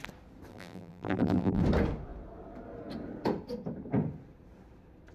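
Driver's door of a 1986 Chevrolet Camaro being opened, with a loud clunk and rattle about a second in, then two sharper knocks about a second later.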